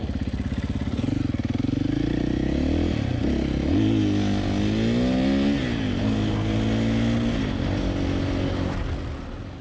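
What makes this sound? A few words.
motorcycle engine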